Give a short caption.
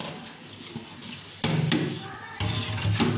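Water from a kitchen tap running into a stainless steel sink while a plate is rinsed and rubbed under the stream.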